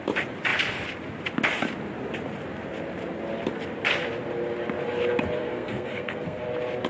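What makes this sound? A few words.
tennis ball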